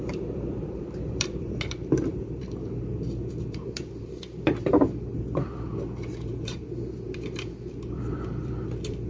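Scattered small sharp clicks and scrapes of plastic on plastic: a microwave door-interlock micro switch being handled, pulled and pushed into its plastic switch holder, with a screwdriver working the holder's small locking pin.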